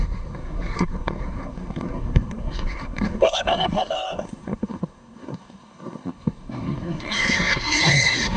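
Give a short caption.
Young pigs squealing, with several separate high-pitched calls that rise and fall.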